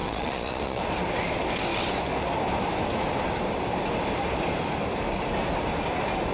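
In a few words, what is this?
lap timer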